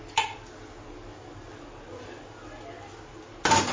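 Steel utensils against a kadhai as boiled besan gatte are tipped from a steel bowl into curry gravy: a sharp metallic clink with a short ring about a third of a second in, then a louder clatter of metal near the end.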